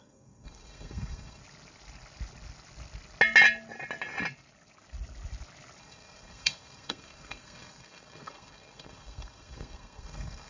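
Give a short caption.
Minced-meat and tomato sauce sizzling in a frying pan.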